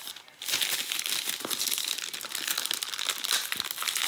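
Plastic poly mailer crinkling and crackling as hands squeeze and work at it to open it, starting about half a second in, with one sharp loud crackle about three and a half seconds in.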